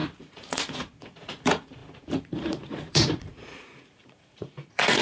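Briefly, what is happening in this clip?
Clear PVA glue and borax slime being kneaded and squeezed by hand: irregular sticky clicks and crackles.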